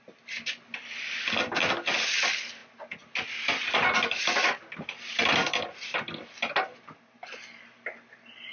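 Wooden pinball cabinet and its bolted-on metal legs being handled: irregular clanks and knocks, with a scraping rush about one and a half seconds in and a cluster of louder knocks near the middle.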